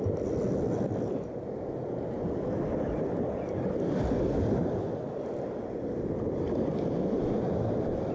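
Small surf breaking and washing up the sand, mixed with steady wind rumble on the microphone.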